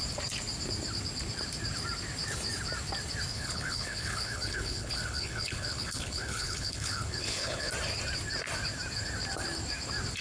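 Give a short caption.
Crickets chirring in a steady, high, pulsing trill.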